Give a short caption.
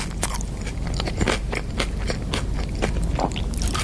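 Close-miked eating of crunchy food: bites and chewing, with many sharp crunches throughout.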